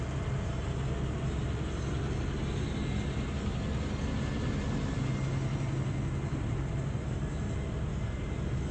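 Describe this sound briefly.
Diesel engines of farm tractors running as they drive past in a column, a steady low rumble.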